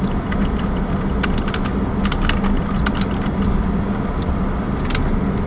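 Computer keyboard being typed on in short irregular runs of keystrokes, faint, over a low steady hum.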